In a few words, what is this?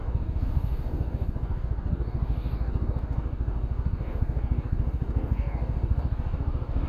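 motorcycle engine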